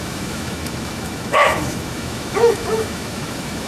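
A short, loud animal call about one and a half seconds in, then two fainter, shorter calls about a second later, over a steady background hiss.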